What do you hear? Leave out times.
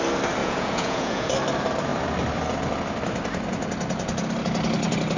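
A vintage scooter's two-stroke engine passing close at low speed.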